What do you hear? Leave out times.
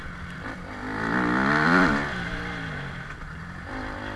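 Small off-road motorcycle engine revving up and falling back again and again, with short knocks and rattles from riding over rough ground.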